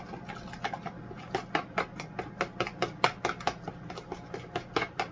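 A spoon stirring melted butter, olive oil, garlic and Cajun seasoning in a plastic mixing bowl, clicking and scraping against the bowl in quick, uneven strokes, several a second.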